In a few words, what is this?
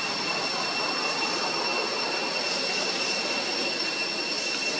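ambient noise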